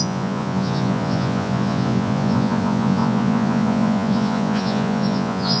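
Steady low mechanical hum over an even background noise, with a few faint bird chirps now and then.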